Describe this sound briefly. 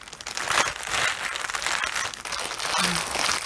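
Clear plastic bag crinkling steadily as hands open it and handle the small drill packets inside.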